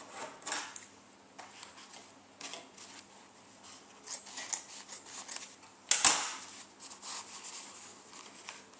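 Paper towel rustling as it is folded, cut with scissors and pressed into a clear plastic container: a run of short, soft rustles and snips, with one sharp, much louder snap about six seconds in.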